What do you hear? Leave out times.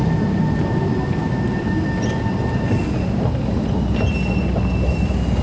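Singapore MRT train at an elevated station platform.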